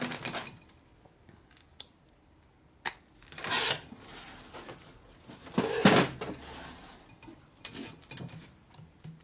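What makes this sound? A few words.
air ratchet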